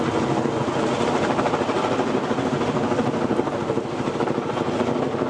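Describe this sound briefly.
Helicopter flying with a whole tree slung beneath it on a long line: a steady rotor and engine drone.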